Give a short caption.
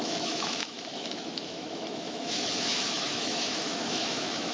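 High-powered gas wok burners running steadily, with water pouring from a tap into a stockpot and food sizzling in a carbon-steel wok.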